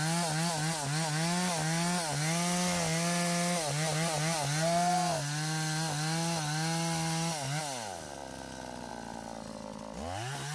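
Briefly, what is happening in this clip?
Stihl chainsaw at full throttle, cutting into the base of a standing teak trunk; the engine note dips slightly again and again as the chain bites.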